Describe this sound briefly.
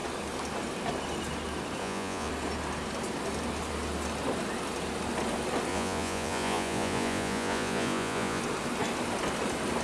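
Two passenger trains running side by side on parallel tracks, an EMU local and the Steel Express's coaches: steady wheel rumble and clickety-clack over rail joints and points, heard close up from an open coach doorway.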